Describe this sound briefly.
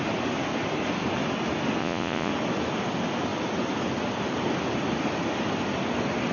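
Loud, steady rush of muddy floodwater in a swollen mountain creek.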